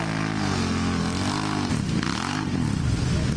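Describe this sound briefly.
ATV engine revving hard as the quad churns through a mud pit, its pitch rising and falling with the throttle.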